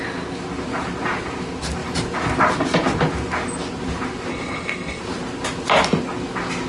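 Big kitchen knife slicing the top off a raw turnip on a wooden cutting board: faint crunching as the blade works through the solid root, then two sharp knocks about a second apart near the end as the knife meets the board.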